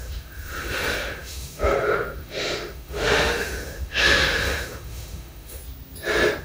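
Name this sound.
breathing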